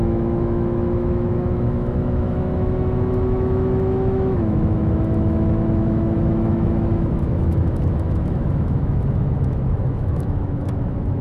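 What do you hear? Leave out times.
Porsche Boxster GTS's 3.4-litre naturally aspirated flat-six at full throttle in fourth gear, heard from inside the cabin, its pitch climbing steadily toward about 7,000 rpm.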